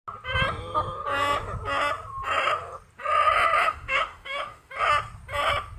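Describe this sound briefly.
Chicken clucking in a rapid run of short calls.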